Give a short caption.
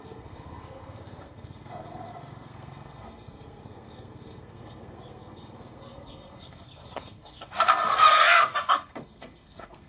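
Chickens clucking softly.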